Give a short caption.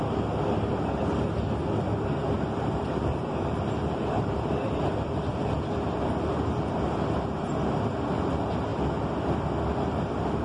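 Inside a city transit bus on the move: steady engine and road rumble.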